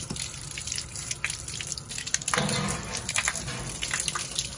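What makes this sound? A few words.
water splashing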